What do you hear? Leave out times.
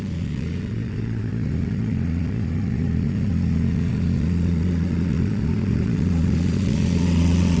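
John Deere S120 riding mower's V-twin engine running steadily up close.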